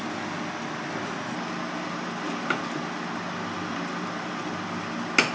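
Steady kitchen hum and hiss, with one sharp click about two and a half seconds in and two louder clicks close together near the end.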